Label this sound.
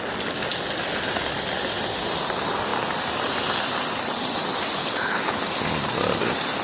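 rain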